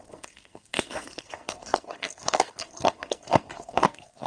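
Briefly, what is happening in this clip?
Close-miked biting and chewing of fried chicken drumsticks dipped in cheese sauce: irregular crisp crunches of the skin and chewing.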